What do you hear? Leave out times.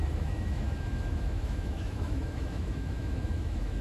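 Inside a CTA 5000-series rapid-transit car running on the rails.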